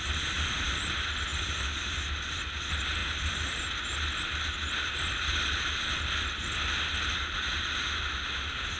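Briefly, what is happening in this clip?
Motorcycle on the move.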